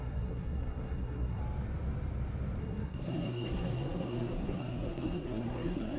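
Airliner ramp noise: a loud, steady low rumble, joined from about two and a half seconds in by a steady high-pitched whine of aircraft turbine machinery beside the parked jet at its boarding door. A single sharp click near the end.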